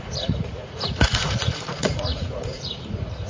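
A baseball bat cracks against a pitched ball once, sharply and loudly, with a brief ring, and a fainter knock follows about a second later. Birds chirp in the background.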